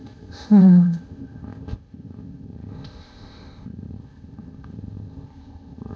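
Domestic cat purring steadily, the low purr rising and falling with each breath.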